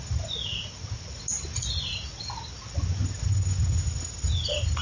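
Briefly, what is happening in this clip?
Backyard insect and bird chorus.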